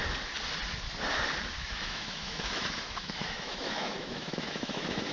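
Skis hissing and scraping across soft spring snow, with wind rumbling on the GoPro's microphone. The scraping swells twice early in the turns, and a quick rattle of small clicks comes in the last couple of seconds.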